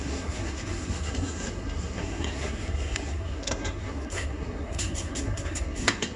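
Light metallic clicks and clinks of hand tools being handled against a spoked dirt-bike wheel rim while a tyre is being fitted, the sharpest click about six seconds in, over a steady low hum.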